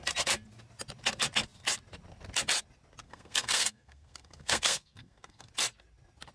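Cordless impact wrench spinning lug nuts onto the wheel studs in short bursts, with the socket and nuts clicking and scraping in between.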